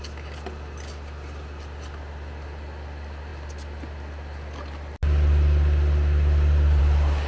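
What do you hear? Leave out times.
A steady low machine hum, with nitrogen hissing through the gauge hoses into the condenser's refrigerant circuit as it is pressurized for a leak test.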